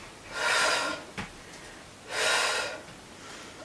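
A woman breathing hard while holding a reverse tabletop strength position: two loud breaths about a second and a half apart, with a short click between them.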